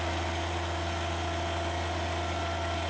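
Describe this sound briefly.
John Deere compact utility tractor's small three-cylinder diesel engine idling steadily, with no change in pitch or level.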